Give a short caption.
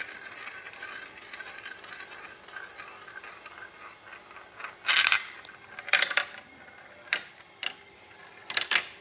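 Glass marble rolling and whirring around plastic funnel bowls of a marble run, with sharp clicks and clacks as it drops through the tubes and lands on the plastic tracks.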